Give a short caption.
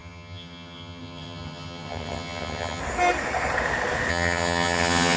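A train approaching and passing at speed.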